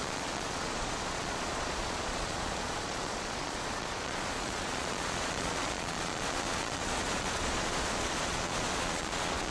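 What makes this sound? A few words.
background noise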